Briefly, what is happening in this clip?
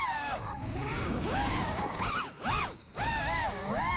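FPV quadcopter's motors whining, the pitch sweeping up and down again and again as the throttle is worked.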